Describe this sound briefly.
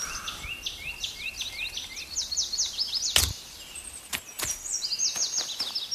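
Birds chirping: repeated quick series of high chirps.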